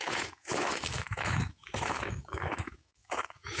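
Footsteps walking at a steady pace on a dry dirt and grass track, a crunch roughly every two-thirds of a second.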